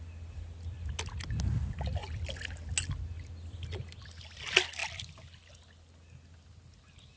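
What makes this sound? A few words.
kayak paddling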